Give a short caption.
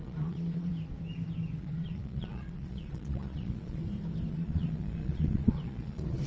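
Small birds chirping over and over in short falling calls, over a steady low hum.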